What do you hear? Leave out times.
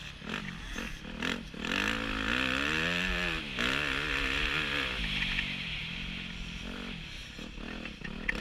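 Motocross dirt bike engine revving up and down over and over while being ridden, heard from a helmet-mounted camera, with a few sharp knocks now and then.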